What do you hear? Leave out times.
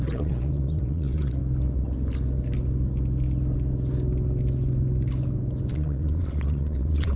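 A steady low engine drone that holds one pitch throughout, with scattered light clicks and taps over it.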